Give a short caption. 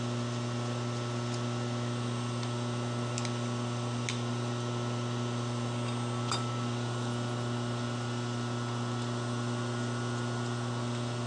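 Steady electrical mains hum, with a few light metallic clinks of small steel parts being handled.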